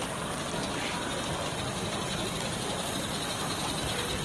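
A live-steam model saddle-tank locomotive running under steam, with a quick, even chuff over a steady steam hiss and its wheels rolling on the track. The beat grows clearer about halfway through.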